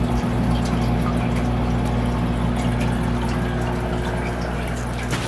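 Aquarium filter running: water trickling and dripping over a steady low hum, with scattered light ticks and a small knock near the end.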